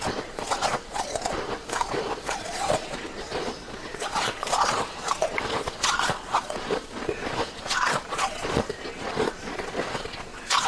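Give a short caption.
A person biting into and chewing powdery, blender-crushed ice: irregular close-up crunches throughout.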